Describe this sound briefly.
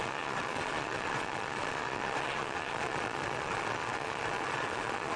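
Steady car cabin noise at about 90 km/h on wet asphalt: tyre and engine noise heard from inside the car, even throughout.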